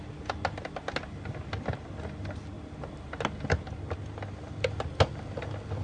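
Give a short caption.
Sizzix Big Shot manual die-cutting machine cranked by hand, giving irregular light clicks and ticks, some in quick clusters, as the cutting sandwich rolls through the rollers. There is no creaking or cracking: the cutting pads are well used.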